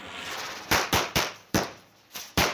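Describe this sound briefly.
Ground firework spraying sparks with a steady hiss, while small firecrackers go off around it in sharp, irregular bangs.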